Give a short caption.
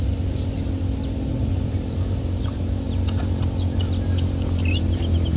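Birds calling outdoors: several short whistled notes.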